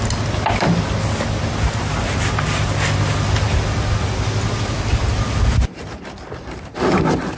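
Zipper of a nylon sail bag being worked by hand, with two sharp clicks about a second in over a steady low hum. After a cut, two short bursts of rustling as the sail is handled near the end.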